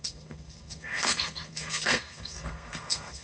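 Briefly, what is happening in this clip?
Cardboard snack box being opened by hand: several sharp snaps and clicks as the flaps and glued tabs come apart.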